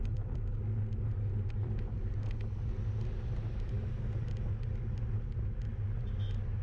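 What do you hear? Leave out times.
Steady low rumble of wind and road noise on a bicycle-mounted action camera.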